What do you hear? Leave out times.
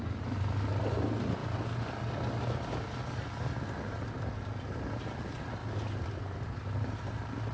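Wind buffeting the microphone in gusts, a heavy low rumble that swells and fades, while a herd of beef cattle is driven across pasture. One or two cows moo with a falling call.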